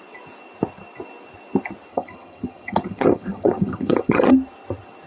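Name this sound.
dry leaves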